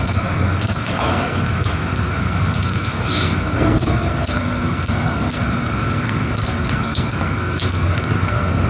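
Small knife cutting a garlic clove held in the hand: faint, sharp clicks at irregular spacing, about two a second, as the blade snicks through the clove.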